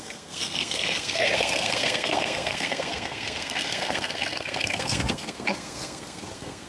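Water pouring from a plastic jerrycan into an aluminium pot of soaked basmati rice, splashing onto the rice to rinse it; the pour tapers off about five seconds in, followed by a short knock.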